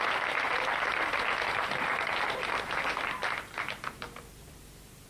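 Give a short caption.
Audience applauding.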